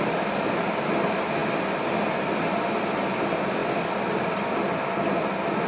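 Steady machine running noise with a faint hum, as in a workshop, broken by two short metallic clinks a little over a second apart about halfway through.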